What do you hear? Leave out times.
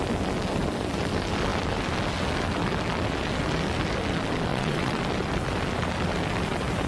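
Drone's electric motors and propellers running hard with wind rushing over the microphone: a loud, steady rush with a low hum.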